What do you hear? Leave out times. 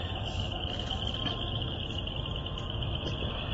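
Crickets trilling steadily: a continuous high-pitched trill, faint, over a low background rumble.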